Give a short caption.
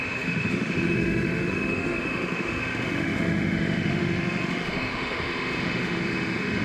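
Electric hand mixer running steadily with a high motor whine, its beaters churning through cake batter in a bowl.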